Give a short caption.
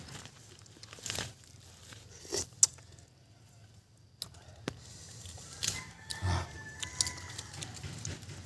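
Cockle shells being prised open by hand: small, sharp clicks and cracks of shell, scattered irregularly.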